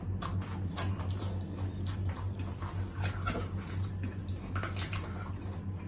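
Close-up eating sounds: chewing and mouth noises, with scattered light clicks of a spoon and fork against the rice bowls. A low steady hum runs underneath.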